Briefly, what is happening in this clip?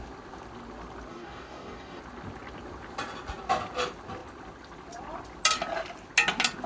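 Large aluminium pot at a rolling boil, stirred with a long metal spoon, with a steady bubbling noise.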